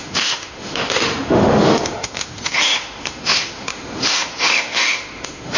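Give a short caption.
Cordless drill fastening a steel newel-post mounting plate to a wood floor.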